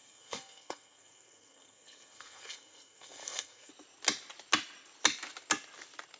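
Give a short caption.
A hand tool striking into the earth of a mound, dug to reach buried monitor lizard eggs.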